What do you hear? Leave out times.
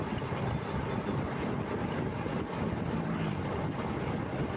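A motorcycle being ridden: a steady, loud rush of wind and road noise with the engine running.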